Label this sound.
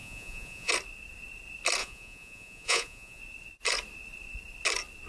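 clock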